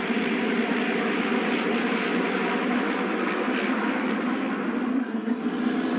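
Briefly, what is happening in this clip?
Auto race motorcycles' 600 cc twin-cylinder engines running at speed on the oval during the pre-race trial laps. The engine note rises and falls as the bikes circle.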